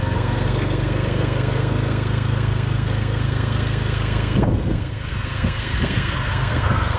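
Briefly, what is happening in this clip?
Small motorbike engine running under way, with wind rumbling on the microphone.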